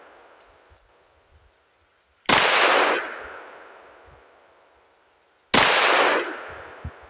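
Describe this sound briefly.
Glock 43X 9mm pistol firing 115-grain coated lead round-nose rounds.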